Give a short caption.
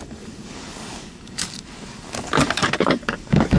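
Hands handling gear in a plastic ice-fishing box: irregular clicks, scrapes and plastic-bag rustling.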